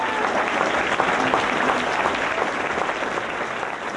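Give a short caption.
Audience applauding.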